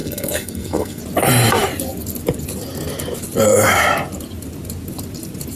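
A man's short non-speech vocal sounds while eating: a sigh about one and a half seconds in, then another brief voiced sound around four seconds as he bites into a cheeseburger, with a few faint clicks in between.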